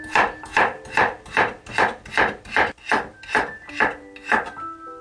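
Stainless steel Global chef's knife slicing a carrot thinly on a wooden cutting board: a quick, even run of crisp knife strikes on the board, about two and a half a second, stopping near the end.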